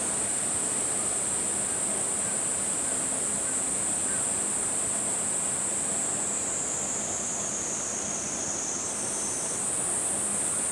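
Steady high-pitched insect chorus shrilling without a break. Its pitch sags a little lower for a few seconds after the middle, then jumps back up.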